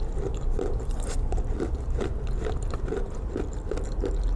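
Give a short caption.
Biting and chewing crunchy chunks of Ural clay soaked in blue Uzbek clay: a steady run of crisp crunches and wet chewing.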